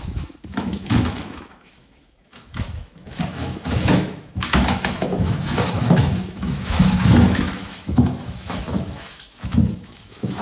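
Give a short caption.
Cardboard shipping boxes being opened and handled, in irregular bursts of scraping, flapping and knocking, with short pauses between them.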